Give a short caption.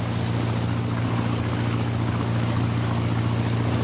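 A 27 ft cabin cruiser's 50 HP diesel engine running steadily at cruising speed, heard on board over the rush of the stern wash.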